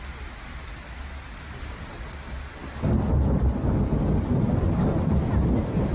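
Steady rain, then a loud rumble of thunder breaks in about three seconds in and goes on until the sound cuts off abruptly near the end.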